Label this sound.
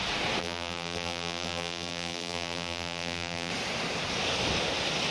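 ocean waves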